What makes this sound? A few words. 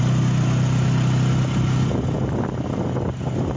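vehicle engine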